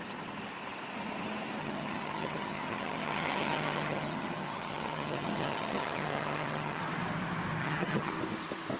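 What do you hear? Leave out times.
USH-60K helicopter's twin turboshaft engines and main rotor running as it taxis along the runway.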